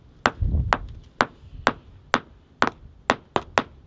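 Small hand hammers striking fieldstones to knock them into smaller, flat-sided pieces: sharp clinking stone-on-steel strikes, about two a second. From about three seconds in the strikes come closer together, as two people hammer at once.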